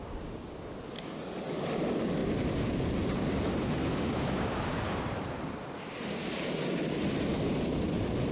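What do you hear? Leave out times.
Small surf waves breaking and washing up the beach.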